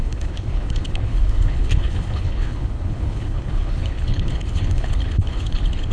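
Water lapping and rushing against a plastic sit-on-top kayak's hull as a hooked fish tows it through the chop, with wind rumbling on the microphone. Light rapid ticking comes in over the second half, and a single sharp knock sounds near the end.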